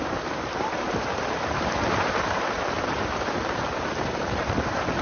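Steady heavy rain, a constant hiss with a low rumble, falling on the fabric umbrella right overhead and on the flooded ground around.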